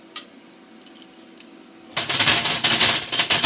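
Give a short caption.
Rapid metallic clatter on steel plate.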